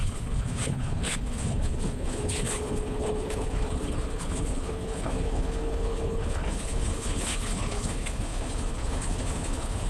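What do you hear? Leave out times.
City bus running along the road, heard from inside at the front: a steady low rumble of drivetrain and tyres.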